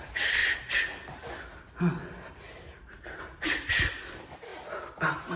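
A man's short, sharp exhales through the nose and mouth as he throws punches: a string of about seven quick hissing breaths, with hard breathing between them.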